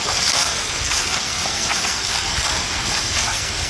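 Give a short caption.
Storm wind and rain: a steady rush with a low rumble of wind on the microphone and many small scattered ticks of drops.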